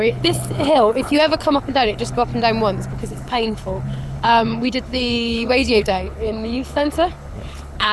Walk Three: Running up the hill
Plymouth, UK, 4 October 2010, 16:10